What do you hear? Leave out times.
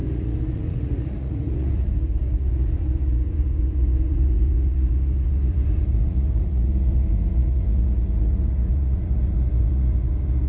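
MAZ-203 city bus heard from inside the cabin, its engine idling at a stop.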